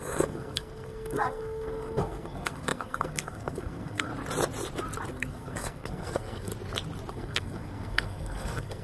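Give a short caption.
Close-up eating sounds: chewing and small crunches while eating rice and curry by hand, a string of short clicks throughout.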